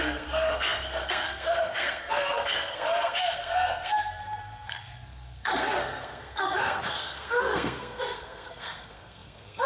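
A woman gasping and breathing in short, strained, broken breaths, with a run of faint clicks in the first half. There are sharper gasps about five and a half seconds in, twice more soon after, and again at the very end.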